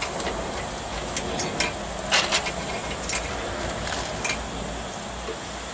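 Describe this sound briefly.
Metal poker and pliers scraping and clinking against the hot firebox grate bars of a 5-inch gauge live steam Standard Class 4 model locomotive as the fire is drawn and the bars are pulled out one by one: about ten scattered clinks over a steady hiss.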